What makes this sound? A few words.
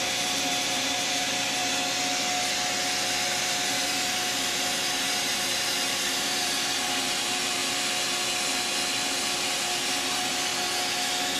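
CNC spindle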